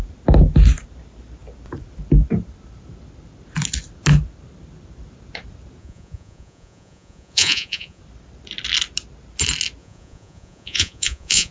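Separate short taps, clicks and clinks of wax-seal work: a brass seal stamp handled and lifted off the wax on a silicone mat, and small wax beads clinking into a metal melting spoon near the end. The sharpest click comes about three and a half seconds in.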